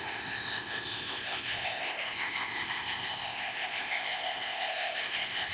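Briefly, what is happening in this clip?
Large-scale garden railway train of a model Yx-class steam locomotive running along the track: a steady hiss of wheels on rail that grows gradually louder.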